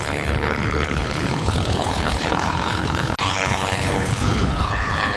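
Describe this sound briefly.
Vintage racing motorcycles running hard on a race circuit. Their engine notes rise and fall in pitch as the bikes accelerate, shift and go past, with more than one machine heard at a time.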